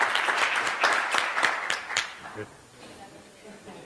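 Audience applause with many individual claps, thinning out and dying away a little over two seconds in, leaving faint murmur in the hall.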